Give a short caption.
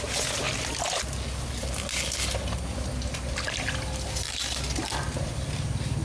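Irregular rustling and sloshing: corn leaves and husks being handled, and feet wading through shallow muddy flood water, over a steady low hum.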